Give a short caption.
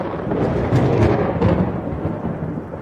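Close thunderclap.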